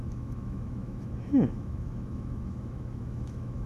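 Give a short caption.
Steady low electrical hum of the room background, with a few faint ticks as fingers work the thin wire.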